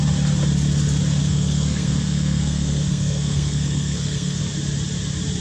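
A steady low engine drone with a hiss over it, slowly fading.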